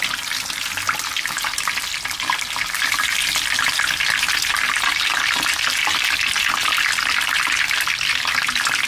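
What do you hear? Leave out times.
Whole chicken deep-frying in hot oil: a steady sizzle with fine crackling from the bubbling oil.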